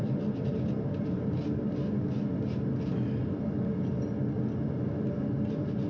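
Gas forge burner running steadily, with a wire brush scraping over the hot forged steel leaf in a run of quick scratchy strokes through the first half or so.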